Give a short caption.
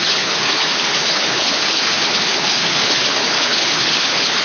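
Heavy rain pouring steadily in a thunderstorm, a dense even hiss.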